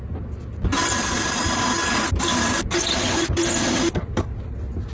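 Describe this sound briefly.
Cordless drill with a pocket-hole bit boring into a board held in a pocket-hole jig.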